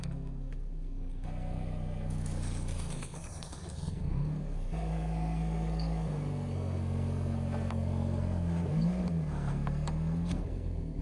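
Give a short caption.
Car engine running at low speed as the car rolls slowly, its note shifting a few times, with a few sharp clicks and cracks from things crushed under the tyres.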